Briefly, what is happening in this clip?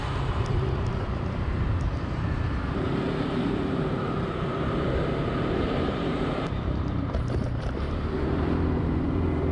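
Engine and road noise from a vehicle being driven through city traffic, the engine note rising and falling with speed, with a few short clicks.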